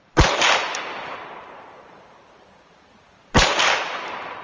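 Two shots from a Calico M100 pistol in .22 Long Rifle, about three seconds apart, each followed by a quick echo and a ringing tail that dies away over about a second and a half.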